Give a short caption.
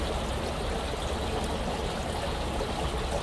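Small stream flowing with a steady trickle of running water.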